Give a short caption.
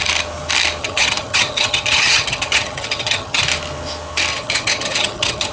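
Plastic K'nex parts and gears clicking as the hand-mixer model is handled.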